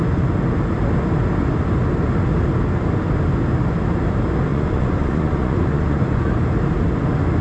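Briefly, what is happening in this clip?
Steady cabin noise of an Airbus A320 in cruise: the engines and the air rushing past the fuselage heard from inside the cabin as an even, deep rumble.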